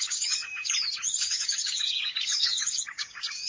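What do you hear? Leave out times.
A dense, unbroken chorus of many small songbirds chirping, whistling and trilling over one another in high, quick calls: a mixed lure recording made to draw small birds in for trapping.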